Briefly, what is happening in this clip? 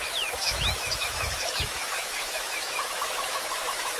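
Rushing water with birds singing over it: a steady hiss of flowing water, and bursts of quick high chirps and trilled phrases that come and go several times.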